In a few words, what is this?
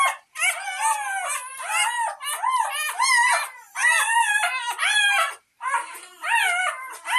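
puppy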